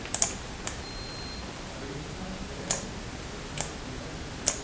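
Computer mouse clicking: a quick double click and another click within the first second, then single clicks about a second apart.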